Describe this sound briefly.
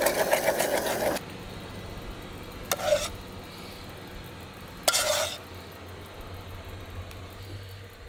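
Cooking sounds at a backpacking canister stove: a steady burner rush with quick clicks and scrapes of utensils on cookware.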